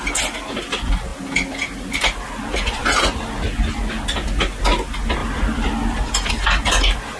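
Small plastic clicks and ticks, scattered and in a few quick clusters, as a nylon zip tie is pulled tight around clear vinyl tubing on a water-cooling fitting.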